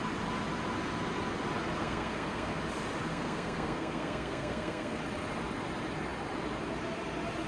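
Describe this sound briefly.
R188 subway train accelerating out of an underground station, a steady, loud rumble of wheels on rail as its cars run past.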